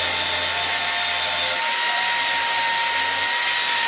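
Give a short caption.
Corded electric drill spinning a wire cup brush against a rusty rifle barrel, stripping the rust: a steady high motor whine over the hiss and scratch of the wire on the metal.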